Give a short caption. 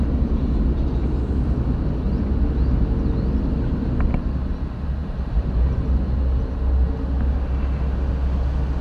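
Low, steady drone of a car ferry's engines running, with a few faint clicks.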